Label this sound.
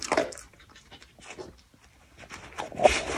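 dog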